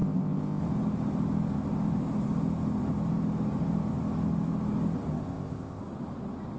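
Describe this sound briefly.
Inside a GWR Class 165 diesel multiple unit: the underfloor diesel engine drones steadily under power.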